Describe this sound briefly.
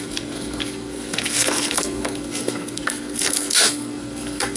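Hand wire cutters snipping wires and ribbon cable loose from circuit boards, with the rattle of boards and loose wires being handled.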